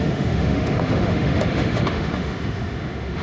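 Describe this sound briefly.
Steady wind and surf noise on the microphone, with a few taps of a knife on a plastic cutting board while bait is cut.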